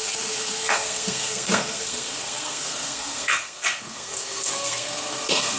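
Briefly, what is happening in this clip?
Thin-sliced chicken frying in oil in a pan, a steady sizzle, with metal tongs clicking and scraping against the pan as the pieces are lifted out.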